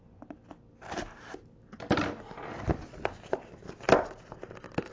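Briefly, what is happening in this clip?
Handling a cardboard trading-card box and its contents: irregular scrapes, rustles and sharp clicks, with a few longer rustling stretches.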